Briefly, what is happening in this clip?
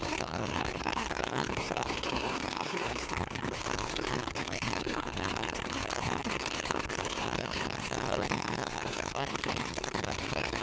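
Motorcycle cruising at steady speed, recorded on an onboard camera: wind rushing over the microphone with the engine's steady drone underneath. The recording level is set too high, so the sound is harsh and overdriven.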